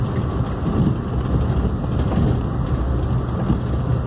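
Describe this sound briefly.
Interior running noise of an AREX 1000 series electric express train at speed: a steady low rumble of wheels on rail and car-body noise, heard sped up fourfold.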